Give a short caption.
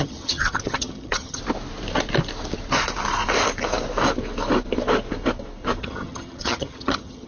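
Frozen shaved ice topped with passion fruit pulp being bitten and chewed: a dense run of sharp crunches and crackles.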